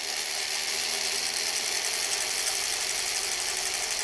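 Vintage sewing machine running steadily at full speed, stitching a long straight seam through folded fabric tie strip.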